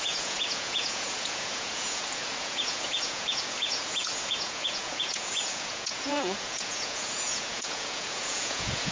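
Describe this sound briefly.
Outdoor forest ambience.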